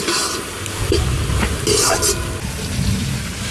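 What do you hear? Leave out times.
Metal spatula stirring a thick, wet semolina laddu mixture in an aluminium kadai.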